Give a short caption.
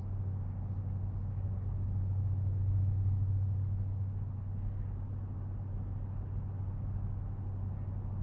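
Dodge Challenger Widebody's V8 engine and tyre noise heard from inside the cabin while cruising at highway speed, a steady low drone.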